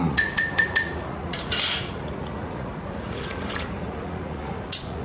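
A teaspoon clinking against a coffee cup as coffee is stirred, four quick ringing clinks, followed by slurping sips of the coffee.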